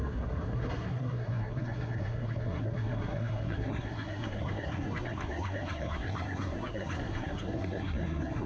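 A siren warbling quickly up and down, about four to five sweeps a second, over a steadily running motorbike engine and wind noise at downhill speed.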